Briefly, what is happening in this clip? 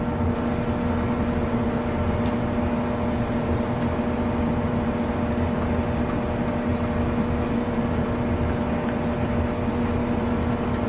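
Large stainless stockpot of water at a rolling boil, giving a steady rushing noise over a constant low hum.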